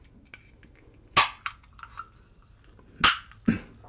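Three short, sharp, loud slurps as a drink is sucked through the built-in glass straw of a drinking glass: one about one and a half seconds in, then two close together near the end.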